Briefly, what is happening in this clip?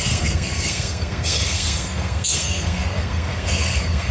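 Norfolk Southern freight train rolling past: a steady low rumble from the passing cars.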